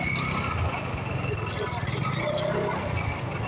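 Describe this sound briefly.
Busy street sounds: people's voices talking over a steady low vehicle engine rumble.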